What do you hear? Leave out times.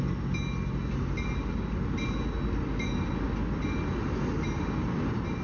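Amtrak Capitol Corridor passenger train passing close by.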